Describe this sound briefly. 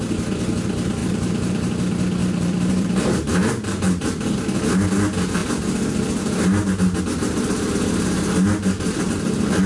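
Freshly rebuilt Mazda 13B peripheral-port rotary engine on its first start.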